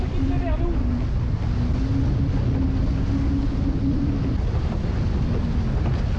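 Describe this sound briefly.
Wind buffeting the microphone and water rushing past the hull of a Diam 24 trimaran sailing fast, with a steady hum underneath that steps up and down in pitch.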